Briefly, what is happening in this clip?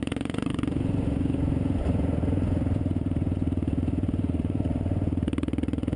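Motorcycle engine running steadily at road speed while the bike rides over gravel, with the tyres crunching on the loose surface and a handful of brief louder clattering rushes.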